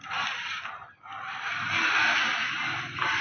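Plastic toy tractor handled and its wheels rolled and scraped over a hard wooden floor, in a few rough, hissing strokes, the longest in the middle.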